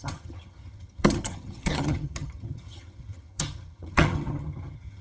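A run of knocks and thuds from a door being handled, with four louder bangs in the middle of it.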